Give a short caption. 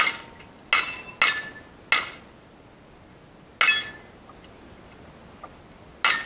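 A 9mm ported S&W M&P pistol firing about two dozen shots in quick pairs and strings, with short pauses between groups. Some shots have a brief ringing after them.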